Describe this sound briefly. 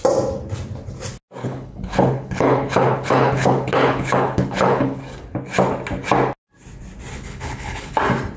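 A steel cleaver chopping into a hard green mango in quick runs of sharp strokes, shaving the strips off into a stainless steel bowl, in several short bursts.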